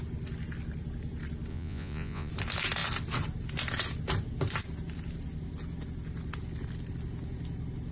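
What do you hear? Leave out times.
Slime being squished and stretched by hand, giving sharp crackling clicks and small pops.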